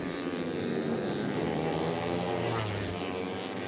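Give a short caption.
Several racing underbone motorcycles with tuned four-stroke engines of up to 150 cc, running hard past a corner. Their engine notes rise and fall over and over as the bikes accelerate, shift and pass, several at once.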